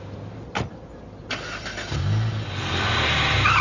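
A car door shuts with a single knock about a second in; moments later the small hatchback's engine starts and the car pulls away, the engine getting louder. A higher-pitched sound joins near the end.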